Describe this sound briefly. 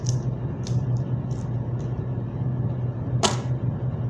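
Coins clicking and clinking in a quick, irregular run of small taps as they are handled and counted by hand.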